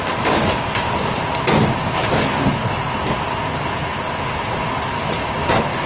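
Steady classroom room noise with a faint constant hum, broken by a few short knocks and thumps: one under half a second in, the loudest about one and a half seconds in, and several close together near the end.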